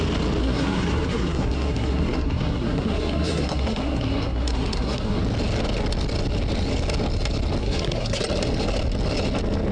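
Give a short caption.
A bicycle rolling over pavement, heard through a camera mounted on its front suspension fork: a loud, steady rumble of wind and road vibration, with frequent clicks and knocks as the wheel goes over bumps and cracks.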